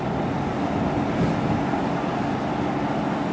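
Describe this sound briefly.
Container ship passing close by under way: a steady engine hum with several held tones over the rush of water along the hull, with wind on the microphone.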